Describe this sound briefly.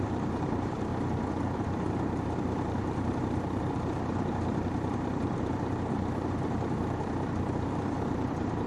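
Detroit Diesel Series 60 diesel engine of an MCI D4000 coach heard on board, running steadily.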